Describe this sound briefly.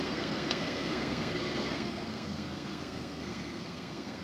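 A PAZ-32053 bus's engine and cabin drone, heard from inside the cab: a steady running note with a faint high whine.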